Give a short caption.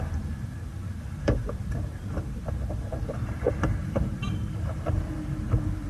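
Scattered sharp plastic clicks and taps as a car side-mirror glass and its plastic backing are handled and pressed onto the mirror's mounting clips, over a low steady rumble.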